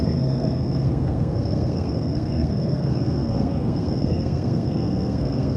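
Insects trilling: a steady high-pitched trill that breaks off briefly a few times. From about two seconds in, short chirps repeat roughly every half second, over a low steady rumble.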